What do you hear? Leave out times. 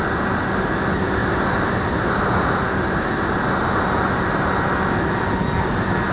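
Bixler RC plane's electric motor and pusher propeller running in flight, a steady whine over rushing wind noise.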